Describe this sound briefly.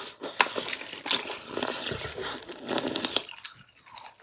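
A person chewing and crunching hard, chalky candies in the mouth.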